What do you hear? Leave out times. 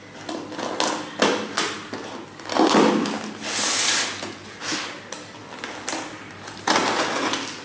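Utility knife scraping and slicing through packing tape on a cardboard box, with irregular rustling and crinkling of cardboard and tape and a few sharp clicks as the box is handled.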